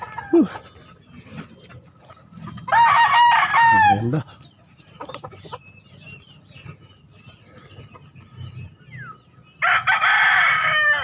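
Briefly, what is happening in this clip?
Gamefowl roosters crowing.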